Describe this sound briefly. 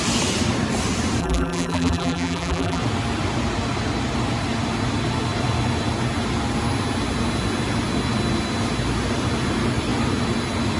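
Steady drone of running industrial machinery in a machine shop.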